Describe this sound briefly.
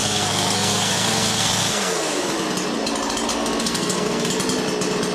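Petrol chainsaw running at high revs while cutting into fired brick. Its pitch sags under load several times and picks up again, with a gritty cutting hiss over the engine.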